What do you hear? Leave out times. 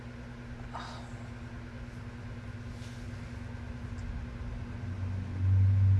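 Steady low hum in a small room.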